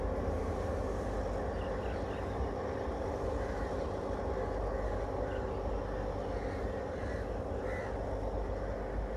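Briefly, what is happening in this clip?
Diesel multiple unit running away along the track, its engine hum and the rumble of its wheels on the rails slowly fading as it recedes.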